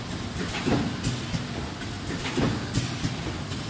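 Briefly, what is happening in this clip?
Automatic thermoforming machine for plastic cups running at production speed.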